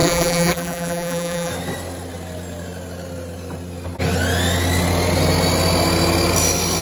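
Abrasive chop saw cutting a hollow steel steering shaft. It is released about half a second in and winds down with a falling whine. It starts again about four seconds in with a rising whine, cuts for about three seconds, and is released near the end.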